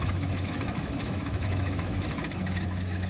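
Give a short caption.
Kubota DC70 rice combine harvester running under load as it cuts and threshes rice.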